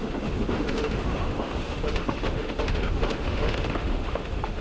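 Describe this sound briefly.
Wind rushing over the microphone while an electric mountain bike rattles over rough trail: a constant loud rumble broken by many small knocks.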